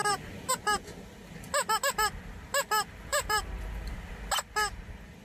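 Red rubber chicken squeeze toy squeezed repeatedly, giving about a dozen short honking squawks in quick clusters of two to four, each dipping in pitch. A few sharp clicks come near the end.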